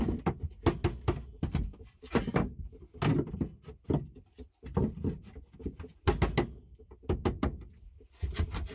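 Wooden boards knocking and thudding against the wall framing as they are fitted by hand: a run of irregular thunks and knocks, some in quick clusters, in a small wooden room.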